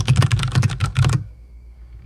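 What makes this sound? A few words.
mechanical keyboard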